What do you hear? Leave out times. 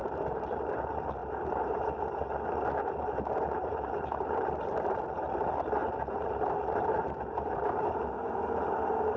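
Side-by-side UTV engine and drivetrain running steadily while cruising at around 25 to 33 mph on a gravel trail, mixed with tyre and wind noise in the open cab.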